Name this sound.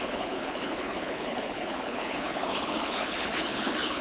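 helicopter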